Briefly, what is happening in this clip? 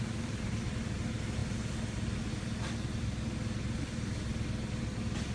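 An engine running steadily at idle, an even low hum, with a few faint clicks over it.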